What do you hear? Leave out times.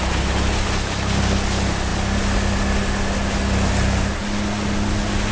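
Boat engine running steadily under way, with water washing past the hull.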